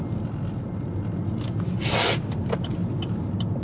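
Road noise inside a moving 2016 Chevy Malibu: a steady low rumble of tyres and engine, with a brief hiss about two seconds in.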